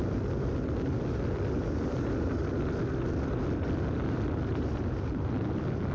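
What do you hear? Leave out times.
Motorcycle riding at a steady cruising speed: a loud, unchanging rush of wind buffeting the action camera's microphone, with the engine running beneath it and no revving or gear changes.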